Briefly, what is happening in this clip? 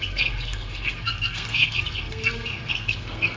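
A flock of chickens clucking and calling, with several short bursts of wing flapping.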